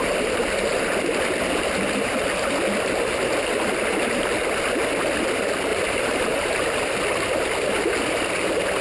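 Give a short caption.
Small stream's water running steadily, an even rushing sound with no breaks.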